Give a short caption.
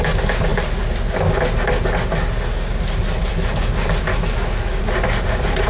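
Plastic boilie rolling table being worked back and forth: the top roller scraping and rubbing over the grooved base as it rolls the dough logs into balls. It is a run of many small scraping strokes.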